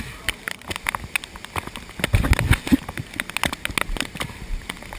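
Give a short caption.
Rain pattering close to the microphone as irregular sharp clicks and crackles, over a faint hiss of water running off the canyon walls.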